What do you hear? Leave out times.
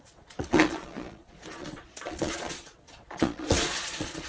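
Packaging of a diamond-painting kit being handled: plastic wrapping crinkling and rustling in irregular bursts.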